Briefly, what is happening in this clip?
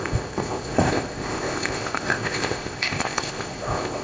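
Mostly quiet.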